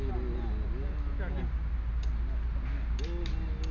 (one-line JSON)
{"title": "榮星公園, Zhongshan District - Old man playing chess", "date": "2014-01-20 15:33:00", "description": "Old man playing chess and Dialogue among the elderly, Traffic Sound, Binaural recordings, Zoom H4n+ Soundman OKM II", "latitude": "25.06", "longitude": "121.54", "timezone": "Asia/Taipei"}